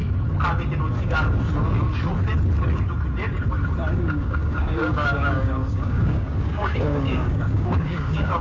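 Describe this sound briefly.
Speech: a person talking without pause over a loud, steady low rumble.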